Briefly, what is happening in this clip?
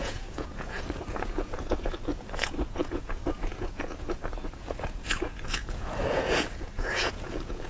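Close-miked biting and chewing of a chocolate hazelnut mille crêpe cake, wet mouth sounds with crunching from the hazelnut pieces.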